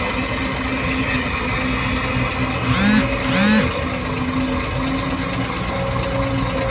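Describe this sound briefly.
Steady diesel engine hum from a SANY crawler excavator and a dump truck at work.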